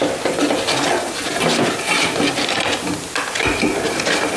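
Hand-handling of a Makita MAC5200 air compressor's air filter: the plastic filter housing and pleated paper filter element scraping and clicking irregularly as they are worked by hand. A dull knock comes about three and a half seconds in.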